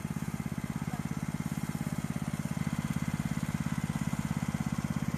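Gas mini bike's small engine idling steadily with an even, rapid putter.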